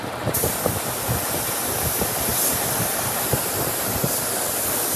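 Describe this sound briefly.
Air-fed gravity-feed spray gun hissing as it sprays primer in sweeping passes, the hiss swelling and fading with each pass.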